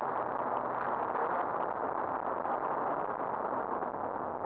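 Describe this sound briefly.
Rally car running at speed, heard from inside the cabin: a steady, dense rush of engine, tyre and wind noise.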